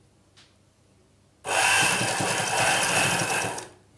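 Domestic sewing machine running in a short burst of stitching, about two seconds long, starting a little over one and a half seconds in and stopping just before the end, as lace trim is sewn along a blouse neckline.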